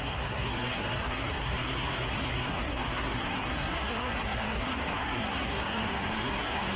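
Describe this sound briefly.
DAF CF85 tractor unit's Paccar MX diesel engine idling with a steady hum.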